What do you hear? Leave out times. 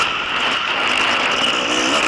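Motocross bike engine at full race effort, its revs rising and falling again and again as the rider accelerates and backs off around the dirt track. Heard from the bike's onboard camera with a steady rush of wind noise.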